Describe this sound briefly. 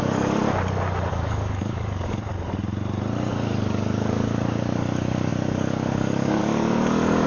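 Yamaha Scorpio trail bike's single-cylinder four-stroke engine under way on a rough dirt trail, its pitch rising and falling again and again as the throttle opens and closes, with a few short knocks.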